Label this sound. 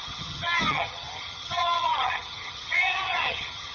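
rocket launch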